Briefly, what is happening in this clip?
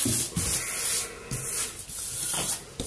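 Hands rubbing and sweeping over the plastic cover film of a diamond painting canvas, a faint uneven series of soft swishing strokes. The film is being smoothed down to press trapped air out from over the glue.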